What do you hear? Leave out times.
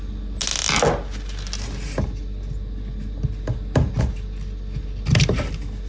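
Scattered clicks, light knocks and scrapes of hands working the temperature sensor's wiring and plastic parts on a dishwasher's pump and heater housing, over a steady low hum.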